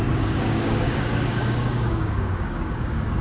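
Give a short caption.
Engine drone and tyre noise of a moving taxi, heard inside its cabin.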